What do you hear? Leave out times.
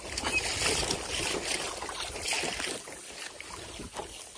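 Kayak on open water: water against the hull, wind rumbling on the microphone, and scattered small clicks and knocks from handling.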